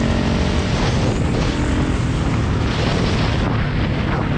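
Motorcycle riding fast on a gravel road, heard from the rider's helmet microphone: steady engine drone buried under heavy wind rumble buffeting the microphone.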